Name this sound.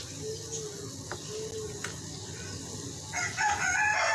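rooster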